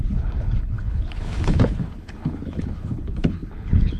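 Water splashing around a hooked redfish as it is grabbed by hand beside a kayak and lifted aboard, with a few knocks from the handling and a steady low rumble underneath.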